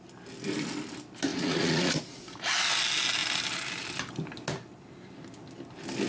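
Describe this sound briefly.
Spark mechanism inside a Dino Sparkers Strafe toy whirring and grinding as the toy is pulled back and run along the table, in several bursts.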